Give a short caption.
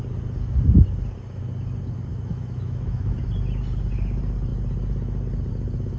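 Outdoor ambience.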